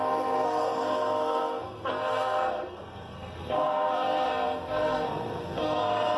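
CSX diesel locomotive's air horn sounding several blasts, each a chord of steady tones. A long blast is followed by a short one, there is a brief break about two and a half to three and a half seconds in, then further blasts resume.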